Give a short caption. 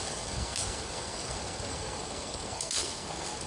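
Brush and small branches being broken and pulled down with gloved hands.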